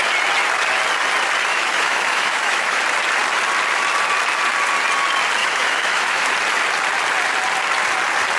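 A large hall audience applauding steadily, with a few whistles cutting through the clapping.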